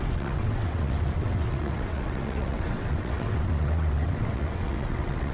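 Volvo B9TL double-decker bus heard from inside the lower deck: a low diesel engine rumble that swells twice.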